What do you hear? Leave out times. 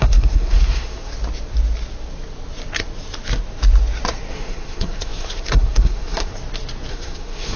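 Trading cards being handled and sorted by hand: cards flicked, slid and set down, giving scattered sharp clicks and snaps, with a few dull thumps.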